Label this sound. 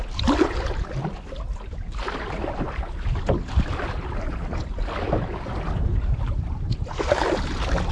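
canoe paddle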